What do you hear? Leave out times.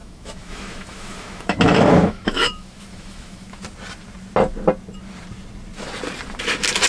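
Paper sheets rustling and crinkling loudly in two long stretches as they are handled and pressed into a ceramic bowl, between small clicks and clinks of things being handled and set down on a wooden table.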